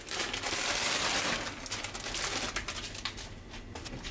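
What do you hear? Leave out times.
Cooking bean sprouts in a frying pan of boiling water.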